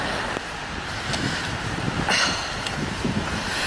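Steady noise of road traffic on a town street, with an uneven low rumble on the microphone and a few short light knocks.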